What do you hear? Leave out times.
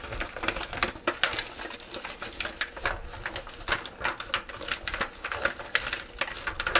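Disposable aluminium foil baking pan crinkling and rattling against the countertop as butter is rubbed around its inside by hand.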